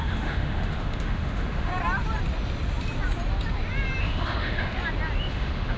桃園藝文廣場, Taoyuan Dist., Taoyuan City - In the square
Traffic sound, In the square, Construction sound
Taoyuan City, Taiwan